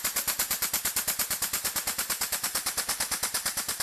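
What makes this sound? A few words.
grease gun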